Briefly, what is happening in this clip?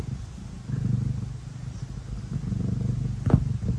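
House cat purring steadily while kneading a fleece bed, the purr swelling and easing with its breathing.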